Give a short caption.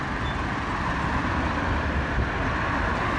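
Street traffic with a heavy vehicle's engine passing.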